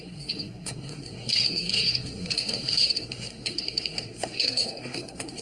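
Poker chips clicking and clattering against each other in several short runs.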